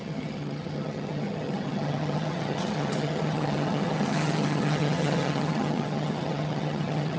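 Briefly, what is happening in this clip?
Scania diesel engine and drivetrain of a Wright Solar single-decker bus, heard from inside the passenger saloon while the bus is moving.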